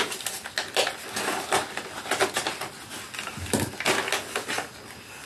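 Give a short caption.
Cardboard and plastic packaging of advent calendar boxes being torn and pulled open by hand.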